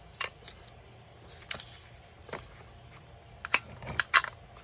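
A few light taps and paper rustles from handwork on a desk: a round ink tool dabbed onto a sheet of paper and the paper being handled. The sounds come singly, every second or so, with a louder pair of taps a little after four seconds in.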